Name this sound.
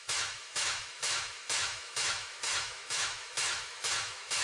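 percussion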